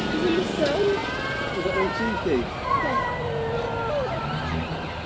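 Indistinct chatter of several people's voices with no clear words, and a low steady hum that comes in near the end.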